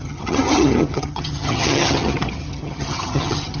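Fabric backpack zipper pulled shut in two long zips about a second apart, with the rustle of the bag being handled.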